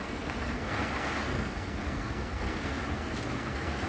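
Heavy rain pouring down in a windstorm: a dense, steady hiss of the downpour that swells slightly now and then.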